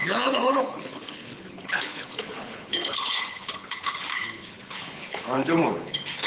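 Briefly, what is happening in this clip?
Metal forks clinking and scraping against a plate as chips are eaten, in quick irregular clicks.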